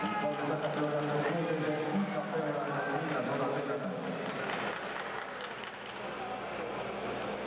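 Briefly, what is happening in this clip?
Speech: voices talking.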